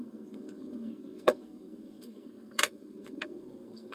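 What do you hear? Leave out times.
Metal tweezers clicking and scraping against the plastic cap and cylinder of a Porter-Cable DA250B finish nailer as fragments of the broken collar are picked out.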